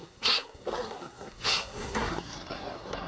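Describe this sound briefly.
Skis turning through fresh powder.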